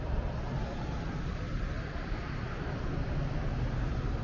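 Steady low rumble of city traffic, street ambience with no single sound standing out.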